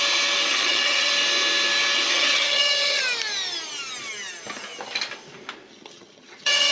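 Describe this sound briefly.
Cordless Opolar handheld mini vacuum running, its small motor giving a loud, steady high-pitched whine.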